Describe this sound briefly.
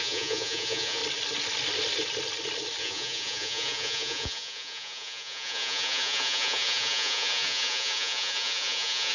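Curry leaves and whole spices (cumin, fennel, cardamom, fenugreek, cloves) sizzling steadily in hot oil in a pot: the first frying of a curry's tempering spices.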